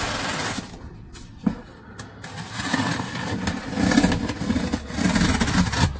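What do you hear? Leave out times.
Scissors scraping and slicing along the packing tape of a cardboard box, in short irregular strokes with small knocks and rustles of the cardboard.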